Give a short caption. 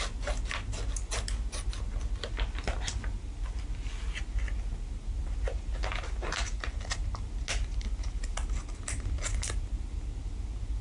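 Merchandise packaging being handled and opened by hand: scattered short rustles and clicks over a low steady hum.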